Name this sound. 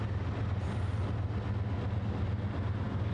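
freight train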